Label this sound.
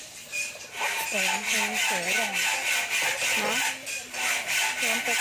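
hair brushing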